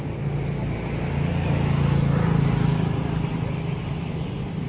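A motor vehicle engine running, a low hum that swells about one and a half seconds in and fades again, with the sound changing abruptly near the end.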